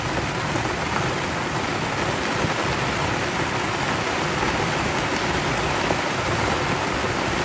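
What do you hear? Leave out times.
Heavy tropical-storm rain pouring down steadily on the sailboat and the sea around it, a dense even hiss with no wind or thunder.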